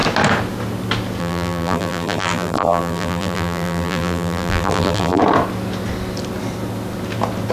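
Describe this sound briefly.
Vegetables (cabbage, carrots, potatoes) being dropped into a stainless-steel pressure cooker pot from a plastic tub: a series of irregular thuds and clatters.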